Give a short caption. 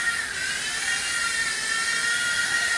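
WL-Toys V911 micro electric RC helicopter flying: a steady high whine from its motor and rotors that wavers a little in pitch as the throttle changes.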